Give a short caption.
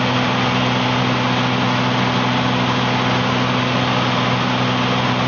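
Cessna U206G's six-cylinder piston engine and propeller running steadily in flight, a constant drone heard inside the cabin.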